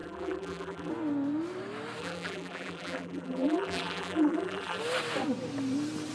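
Jeep Cherokee XJ engine revving up and down as the Jeep spins donuts on loose gravel, with spinning tyres hissing through the gravel twice. The audio is sped up, which raises the pitch.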